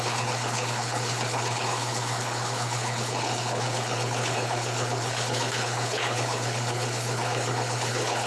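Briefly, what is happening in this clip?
Drill press running with a steady low hum while a freshly sharpened 3/32-inch bit drills through steel angle iron.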